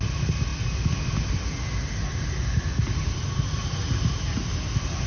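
Outdoor ambience on the camera microphone: a steady hiss over a low rumble, with a few faint thumps.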